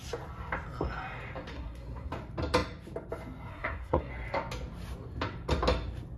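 Hydraulic floor jack being pumped by its handle to raise a car: irregular metallic clicks and clanks, a few a second, with a couple of louder knocks.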